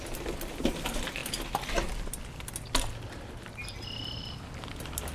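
Bicycle rolling over a rough dirt trail: scattered knocks and rattles over a steady low rumble. A brief high whistling tone comes about three and a half seconds in.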